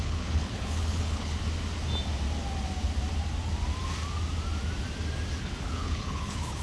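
A faint emergency-vehicle siren wailing, its pitch sliding slowly up and down, starting about two and a half seconds in, over a steady low rumble.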